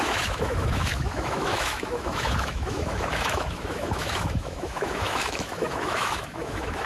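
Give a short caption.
Footsteps sloshing through shallow floodwater at a steady walking pace, with wind buffeting the microphone.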